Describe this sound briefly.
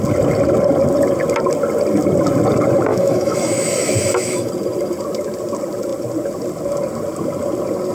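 Muffled underwater sound heard through a camera housing: a steady low rush.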